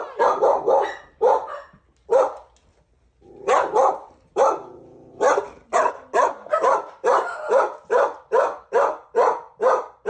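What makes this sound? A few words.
dog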